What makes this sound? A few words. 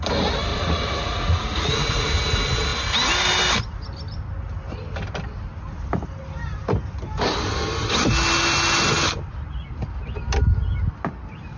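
cordless drill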